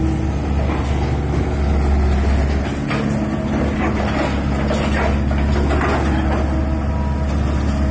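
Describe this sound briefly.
A small tracked excavator's diesel engine runs steadily under load as it digs and lifts brick rubble. Now and then chunks of rubble knock and clatter.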